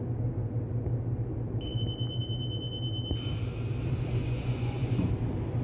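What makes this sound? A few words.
train door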